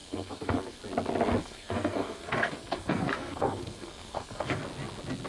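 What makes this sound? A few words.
footsteps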